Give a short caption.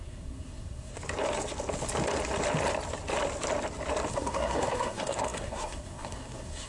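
Wheeled plastic toddler toy rattling and clattering as it is dragged over bare dirt and leaves.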